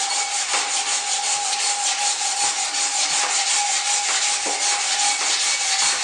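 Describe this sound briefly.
Hand polishing of a sculpture's metal support rod to bring back its shine: a steady rubbing hiss in quick, even back-and-forth strokes.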